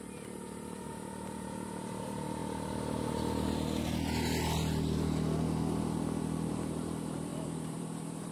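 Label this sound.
motorcycle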